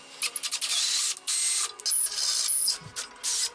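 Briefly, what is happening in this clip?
Electric drill boring into steel plate in short stop-start runs, the bit cutting with a high-pitched grinding noise and a few brief squeals.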